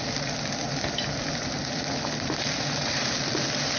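Onion, garlic and pepper paste sizzling in a hot non-stick frying pan as chickpeas are tipped in and stirred with a wooden spoon. A steady frying hiss with scattered short crackles and spoon knocks.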